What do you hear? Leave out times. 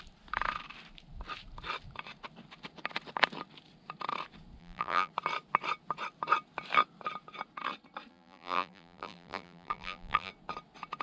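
Wooden spatula scraping scrambled eggs out of a small frying pan into a wooden bowl.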